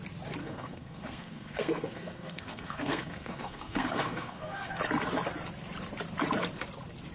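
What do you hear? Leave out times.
Gill net being hauled by hand over the side of a wooden canoe, river water splashing and dripping off the wet mesh in irregular short splashes.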